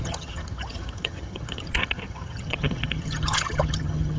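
Pond water sloshing and splashing as a largemouth bass is held in the water and released by hand, with two sharp splashes about two and three seconds in.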